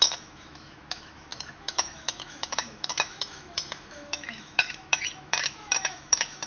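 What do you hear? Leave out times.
Metal spoon clinking and scraping against a glass bowl while scooping rice porridge out. A few clicks come early.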